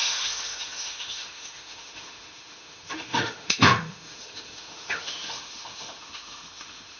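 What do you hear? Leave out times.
Hot oil sizzling as masala-coated whole Indian mackerel (bangda) are laid into the pan and shallow-fried.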